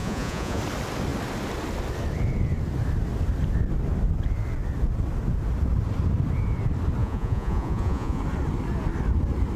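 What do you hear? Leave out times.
Small waves breaking and surf washing through the shallows, loud and steady, with wind buffeting the microphone.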